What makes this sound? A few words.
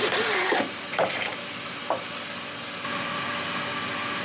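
cordless drill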